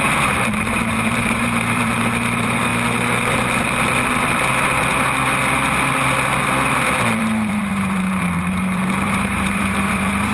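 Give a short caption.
Quad (ATV) engine running hard while riding through soft dune sand, heard from a camera mounted on the machine. The revs drop and pick up several times.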